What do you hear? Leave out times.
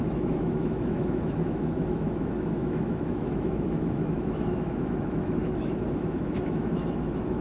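Steady drone inside an Airbus airliner cabin in flight: engine and airflow noise with no change in level, with a few faint ticks.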